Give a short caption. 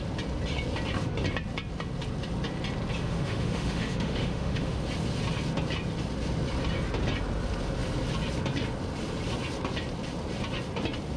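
Fried rice sizzling in a hot wok while a metal ladle stirs and tosses it, scraping and clacking against the wok many times over a steady hiss.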